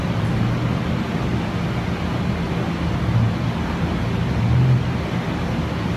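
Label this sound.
air rifle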